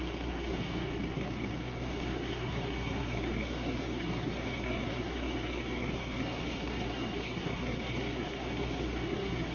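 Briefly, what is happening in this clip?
A Woodland Mills HM122 portable bandsaw mill's gas engine running steadily while the band blade cuts through a pine log, with a thin steady whine over the engine.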